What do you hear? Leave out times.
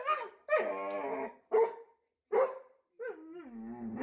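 A large dog barking excitedly in a rapid run of about nine barks, several of them drawn out and falling in pitch.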